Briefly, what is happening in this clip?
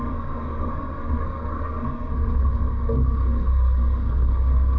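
A 1957 Morris Minor's 948cc four-cylinder engine idling steadily, heard from inside the cabin.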